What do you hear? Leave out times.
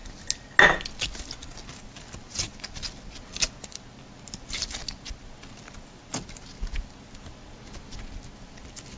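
Toys handled by hand: scattered small clicks, scrapes and rustles.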